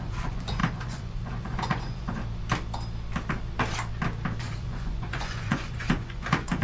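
Irregular small clicks and knocks of a handheld shower head being twisted by hand onto its hose and inline shutoff valve, over a steady low hum.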